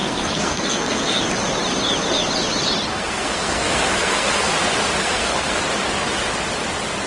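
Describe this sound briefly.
Rainforest ambience: a steady hiss with a rapid run of small high chirps and a thin, high, steady whine.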